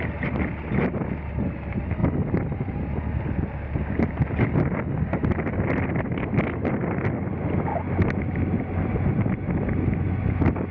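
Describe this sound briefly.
Wind rushing over the microphone of a camera on a moving motorcycle, with the engine's low steady hum beneath. Scattered sharp clicks and knocks come through all along.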